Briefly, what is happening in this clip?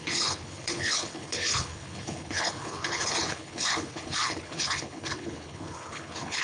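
Spice masala with mustard paste sizzling as it fries in oil in a kadhai, stirred with repeated irregular scraping strokes of the utensil against the pan.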